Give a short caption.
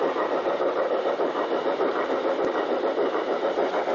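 G-scale model steam train running steadily along the track, its wheels giving a continuous rattling roll on the rails.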